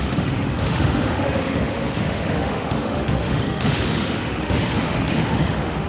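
Volleyballs being struck by hands and bouncing on a sports hall floor during a warm-up: many irregular, overlapping thuds, with some louder hits standing out.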